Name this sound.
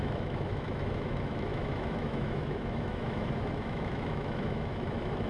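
aircraft engine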